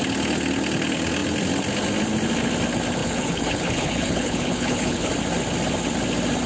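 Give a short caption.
Mitsubishi L300's four-cylinder diesel engine, heard close up through the open engine bay, idling just after being started.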